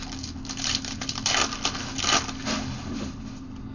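Foil wrapper of a Topps Chrome baseball card pack crinkling as it is handled, in several short rustles.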